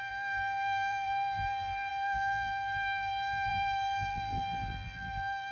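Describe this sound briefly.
Federal Signal 2001-130 electromechanical outdoor warning siren sounding a steady single-tone wail for a tornado warning, its loudness swelling and fading as the rotating head sweeps round.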